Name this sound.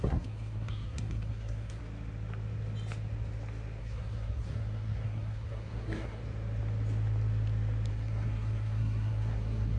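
engine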